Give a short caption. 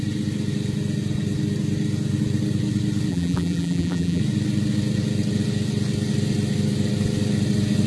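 Westwood T1200 ride-on lawn tractor's engine running steadily while mowing wet grass, growing gradually louder as the tractor comes closer.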